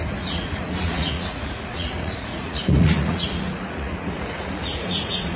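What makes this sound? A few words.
birds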